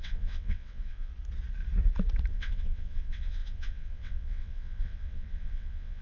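Footsteps knocking on wooden boardwalk planks over a steady low rumble on the microphone. The rumble swells a little past one and a half seconds in.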